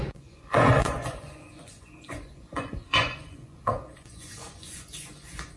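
Cleaver chopping through pig's trotters on a thick wooden chopping block: two heavy chops, one at the start and one about half a second in, then several lighter knocks and taps on the block.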